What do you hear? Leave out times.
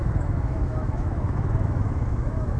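Scooter and motorbike engines running in slow, packed street traffic, a steady low rumble, with people's voices talking over it.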